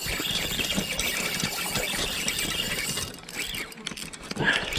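Shimano Twin Power spinning reel worked against a hooked asp. A dense rasping whir of reel and line with fine ticking runs for about three seconds, then come two short squeals.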